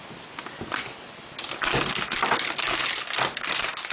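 Kitchen knife slicing through a block of cold-process cake soap with a frosted top, making a dense crackling, crinkling scrape of many small clicks that starts about one and a half seconds in. A single click comes about a second in.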